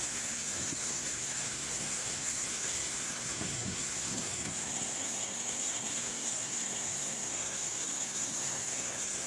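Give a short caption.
Large terraced waterfall: a steady, loud rush of falling water, an even hiss with no breaks.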